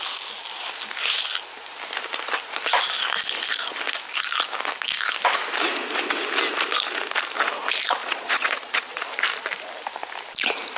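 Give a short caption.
Close-miked biting and chewing of spiced orange cake: a steady run of short, sticky mouth clicks and smacks.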